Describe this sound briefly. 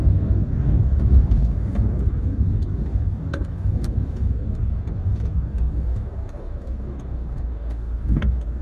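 Road and engine noise inside a moving car's cabin, a steady low rumble.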